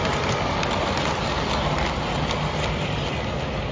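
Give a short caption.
LGB garden-scale model diesel locomotive running along its outdoor track: a steady motor and gear hum, with a few sharp clicks of the wheels over rail joints and points.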